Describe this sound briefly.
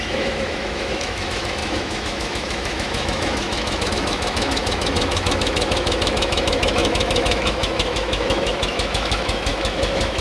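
MAN D2156HMN8 six-cylinder diesel of a Raba Roman dump truck running as the truck drives slowly past and away.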